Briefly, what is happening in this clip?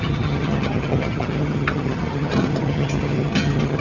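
Steady street noise, traffic-like, with a few sharp metallic clinks as a steel serving spoon scrapes and taps against the big aluminium biryani pot.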